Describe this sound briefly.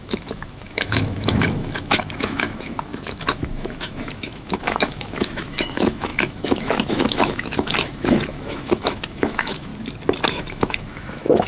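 Chewing block cheese.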